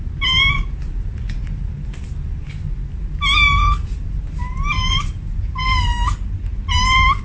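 Cat meowing again and again: about seven high-pitched meows, each bending a little in pitch and some held longer than others, over a low steady rumble.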